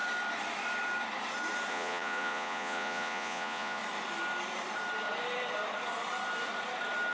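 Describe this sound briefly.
Heavy multi-axle military truck's diesel engine running as it manoeuvres.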